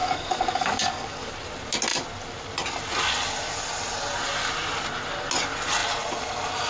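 A sharp metal clank with a brief ringing at the start, then a steel spatula knocking and scraping in a kadhai as wilted spinach and moong dal are stirred, with a steady sizzle from about three seconds in.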